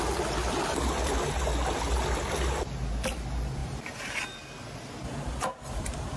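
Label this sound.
stream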